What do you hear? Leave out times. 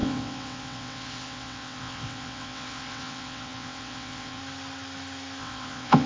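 Computer mouse clicking.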